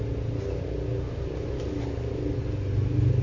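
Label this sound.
rumble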